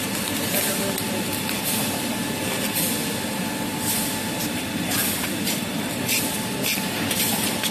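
Steady mechanical din of a running kitchen-towel paper converting line, with short sharp hisses breaking in every second or so.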